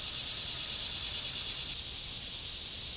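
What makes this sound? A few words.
insects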